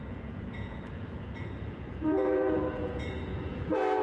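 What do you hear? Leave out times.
Amtrak GE P42DC Genesis diesel locomotive's air horn sounding at a grade crossing.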